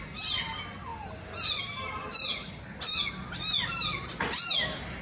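Kittens mewing over and over: short, high-pitched calls, each falling in pitch, about one or two a second.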